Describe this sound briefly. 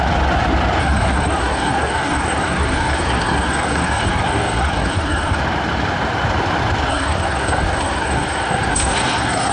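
Network Rail Class 950 track-recording unit's underfloor diesel engines idling steadily, with a low rumble and a steady hum.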